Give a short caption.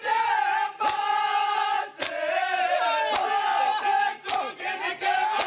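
Matam mourning.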